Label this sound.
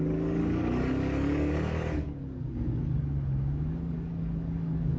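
car engine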